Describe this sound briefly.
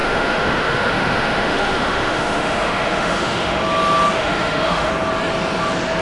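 Twin-engine jet airliner at takeoff thrust through its roll and climb-out: a loud rushing jet noise with a steady engine whine.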